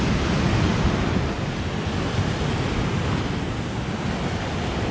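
Ocean surf breaking and washing over a rocky shore in a steady rush, with wind buffeting the microphone.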